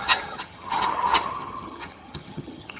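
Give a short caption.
Light metallic clicks from a Sturmey-Archer AW three-speed hub's internals as the cone is turned by hand on the axle against the driver.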